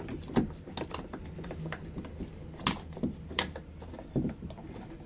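Scattered small clicks and taps of 35 mm film and its metal take-up spool being handled and slid into the open bottom of a Leica-copy rangefinder body, the sharpest clicks about three seconds in and just after.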